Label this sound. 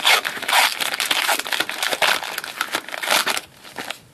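foil wrapper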